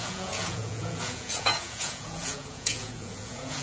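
A spoon stirring and scraping in a frying pan, turning a banana-stem stir-fry that has just had pepper added. There are short irregular knocks and scrapes, about two a second, over a light sizzle.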